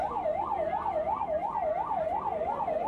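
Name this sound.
siren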